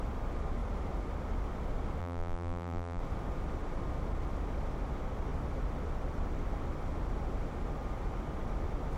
Sound effects > Objects / House appliances
Air Conditioner 02
I placed a Rode M5 microphone (connected to a Zoom H4N multitrack recorder) near an air conditioner in operation and pressed record. I normalized the collected audio using Audacity. Then uploaded the edited file for others to use.